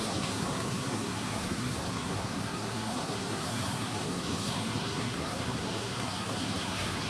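Steady low outdoor background rumble with a few faint, short high chirps.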